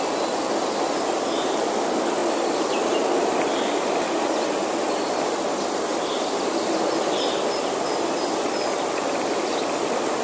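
Steady, low-level outdoor background noise, with a few faint, short, high bird chirps scattered through it and a short string of them in the second half.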